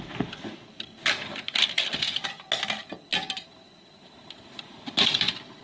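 Sharp plastic clicks and clatters in scattered groups, the loudest near the end, as a broken compact disc and its case are handled.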